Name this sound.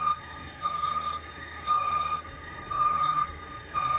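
reversing alarm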